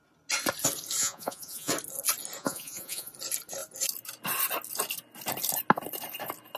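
Wooden spoon scraping soaked sago out of a stainless steel bowl into a pot of jaggery syrup: repeated scrapes and clicks of wood against metal, with wet squelches as the sago drops in, starting about half a second in.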